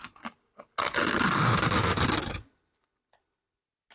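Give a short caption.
Clear protective plastic film being peeled off a magnetic PEI printer bed sheet, a crackling scrape in three stretches.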